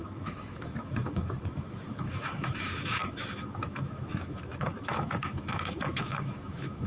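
Light clicks and rustles of a sheet of paper being handled and tilted, in two short flurries: one about two seconds in, and a louder one about four and a half seconds in.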